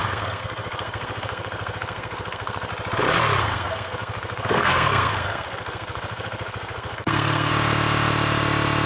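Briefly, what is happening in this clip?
Husqvarna 701 Enduro's single-cylinder four-stroke engine through its stock muffler, idling and blipped repeatedly: about eight quick throttle blips, each revving up and falling back to idle.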